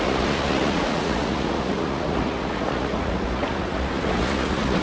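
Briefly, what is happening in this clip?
Ocean surf breaking and washing up the sand in a steady rush, with wind buffeting the microphone.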